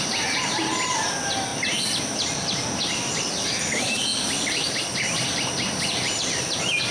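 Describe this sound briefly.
Birds chirping outdoors: many short calls over a steady high hum.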